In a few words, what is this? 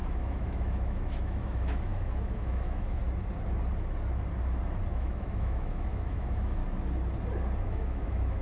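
boat engine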